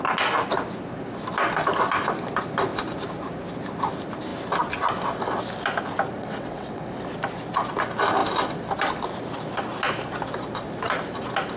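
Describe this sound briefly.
Gloved hands removing and fitting a car's lower transmission mount and its bolts.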